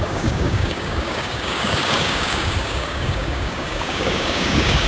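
Wind buffeting the microphone over the wash of sea surf against the rocks, the surf swelling about two seconds in and again near the end.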